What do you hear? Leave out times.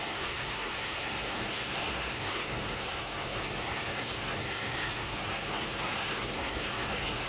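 Heavy hail coming down hard in a dense, steady rush.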